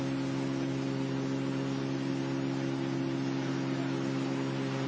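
A steady low hum of a few even tones over a faint hiss. Its pitch steps slightly up near the end.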